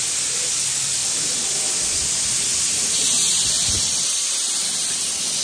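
Steady hiss of water spraying from a hose onto a foam-covered car, growing brighter about halfway through, with a couple of dull low thumps near the middle.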